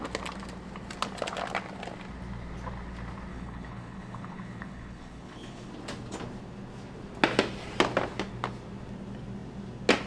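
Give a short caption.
Metal pans and kitchen tools clattering and knocking at irregular intervals, over a steady low machine hum.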